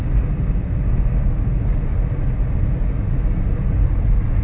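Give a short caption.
Steady low road and engine rumble of a moving vehicle, heard from on board.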